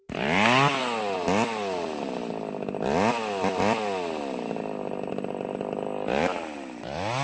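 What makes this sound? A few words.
chainsaw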